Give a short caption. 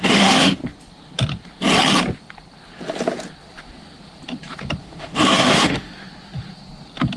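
Stihl 2-in-1 chainsaw sharpener hand-filing the dull low-kickback chain of a Stihl MS170.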